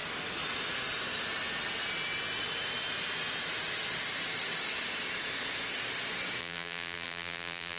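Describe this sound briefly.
Airliner turbofan engine spooling up during start: a steady rush of air with whines that rise slowly in pitch.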